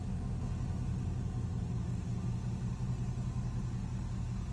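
Dodge Ram 1500's 5.9-litre V8 idling steadily while the truck is backed slowly out of the service bay.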